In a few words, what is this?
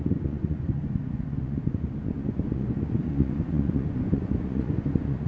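rocket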